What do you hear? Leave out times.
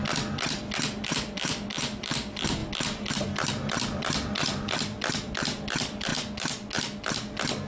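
Pneumatic shockwave therapy handpiece firing against the knee.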